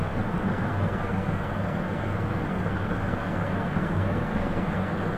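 Steady background noise: a constant low hum with a hiss over it, unchanging throughout.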